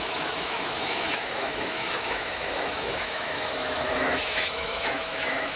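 Suction motor of a portable carpet spot cleaner running steadily while its small hand tool draws water up out of a soaked rug, with a couple of brief hissing surges near the end.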